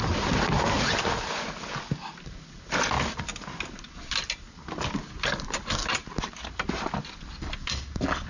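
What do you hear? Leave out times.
Fishing tackle being handled and loaded onto a wheeled tackle trolley: irregular clicks, knocks and rattles of boxes and trolley frame.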